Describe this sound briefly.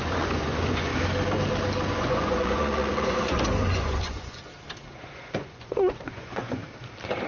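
Game-drive safari vehicle's engine running with a steady low rumble.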